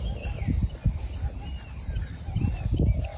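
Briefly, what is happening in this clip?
Outdoor ambience: faint, scattered bird chirps over a low rumble of wind on the microphone, with a few soft knocks.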